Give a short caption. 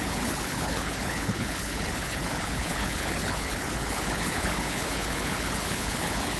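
Steady rushing noise of heavy rain and a fast, muddy floodwater torrent.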